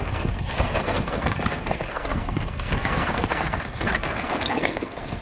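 Mountain bike riding down a rough trail: wind buffeting the head-mounted camera's microphone, tyres on dirt and the bike rattling with many small knocks over bumps.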